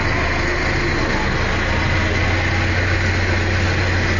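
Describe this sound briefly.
A steady low mechanical hum with a faint, even high whine above it, as of machinery running.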